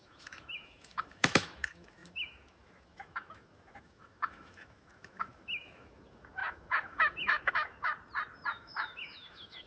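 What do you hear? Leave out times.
Wild turkey gobbling in several rattling bouts.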